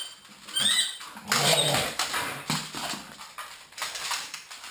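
Dogs moving about on a hardwood floor: claws clicking and pattering, with a few short, high, rising squeaks and a louder rustling burst about one and a half seconds in.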